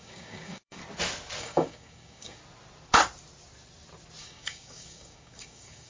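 Soft rustling and handling noises, then one sharp knock about two and a half seconds in, followed by a couple of faint clicks.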